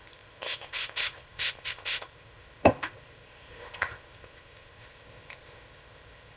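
Setting spray bottle pumped six times in quick short hisses, then two light clicks about a second apart.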